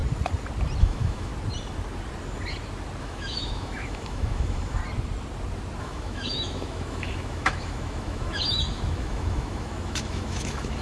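Small birds chirping on and off with short high calls, over a steady low outdoor rumble, with a few sharp clicks.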